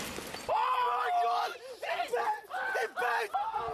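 A brief burst of hiss-like noise, then a run of loud, high-pitched yells and screams from excited voices, each shout rising and falling in pitch.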